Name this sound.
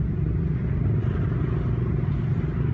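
engine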